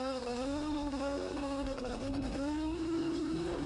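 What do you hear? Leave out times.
Off-road motorbike engine revving up and down as it is ridden over sand dunes.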